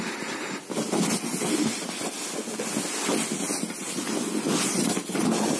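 Blanket fabric rustling and scuffing as a tabby cat paws and claws at a hand moving under the sofa throw, with a few sharper scuffs from the pounces.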